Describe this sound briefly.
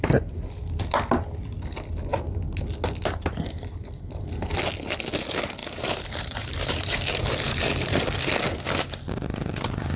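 Plastic shrink wrap on a Blu-ray case being slit with a thumbnail and torn off by hand: a few sharp scratches and clicks.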